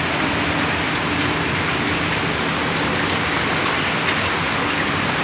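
Heavy rain falling steadily on garden plants and wet paving: an even hiss with scattered sharper drop hits.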